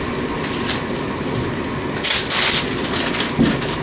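Pink hair dye squeezed from its tube into a plastic tray of white conditioner and then stirred with a tint brush: faint squishing and stirring, with two short, loud noisy sounds a little over two seconds in.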